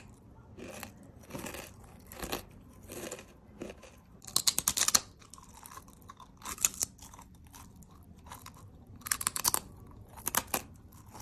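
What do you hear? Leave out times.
Ridged potato chips bitten and chewed close to the microphone.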